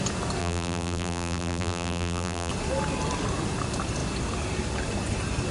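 Steady rushing outdoor background noise with a few faint ticks scattered through it.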